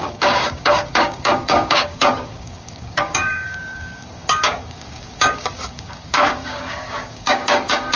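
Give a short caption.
Eggs frying on a hot flat-top steel griddle with a soft sizzle.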